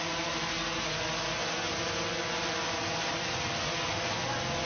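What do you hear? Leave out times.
DJI Inspire 1 Pro quadcopter hovering close by: its four electric motors and propellers give a steady high buzz of several pitched tones with a hiss of rotor wash, the pitch wavering slightly as it holds position.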